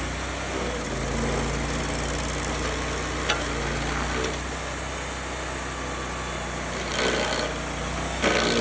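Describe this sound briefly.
Vermeer SC252 stump grinder's 35 hp Kohler engine running steadily.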